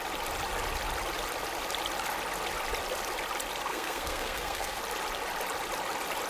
Saint-Marc-sur-Seine, France - Seine river
Seine river was a stream, now it's a proud small river, cheerful in the pasture. We followed all the Seine river (777,6 km), we stoped to walk here and began to swim exactly in this place, this small village of the endearing Burgundy area.
30 July 2017, 17:30